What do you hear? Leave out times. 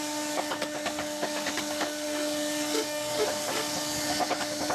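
CNC router spindle cutting a groove in a wooden panel: a steady high whine with many quick, irregular clicks from the bit chipping the wood.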